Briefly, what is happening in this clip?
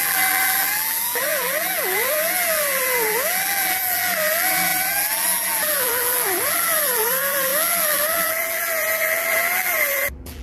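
Angle grinder with a cut-off disc spinning up and cutting through the weld around the oil port on a steel hydraulic cylinder barrel. Its whine sags and wavers in pitch as the disc bites into the steel.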